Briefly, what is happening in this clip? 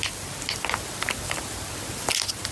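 Hands handling packing materials: crinkling plastic and foil bags and a bubble mailer being laid into a cardboard box, with many small taps and rustles and a few longer crinkles.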